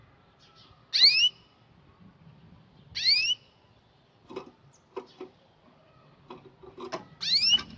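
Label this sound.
canary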